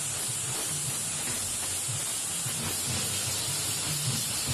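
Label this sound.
hiss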